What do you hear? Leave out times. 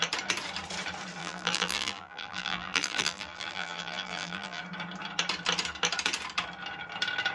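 Many small balls rolling and clattering continuously along carved wooden tracks, knocking against the wooden walls and dropping into a wooden tray, with dense irregular clicks.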